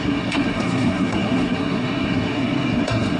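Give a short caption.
Scattered light clicks and taps of a hand tool against the metal case of a Radioddity QT60 transceiver as the warranty seal stickers over the case screws are broken.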